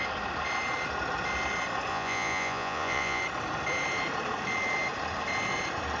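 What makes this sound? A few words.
reversing beeper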